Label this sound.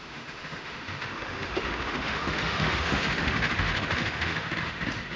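toy train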